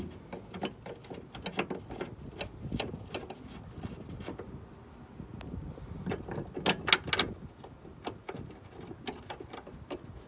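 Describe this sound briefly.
Scattered small metal clicks and clinks as bolts and a steel sway-bar mounting bracket are handled, lined up and threaded in by hand against the car's rear subframe.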